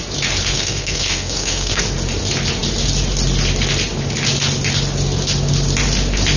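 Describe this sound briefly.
Thunderstorm rain: separate drops pattering and dripping close by.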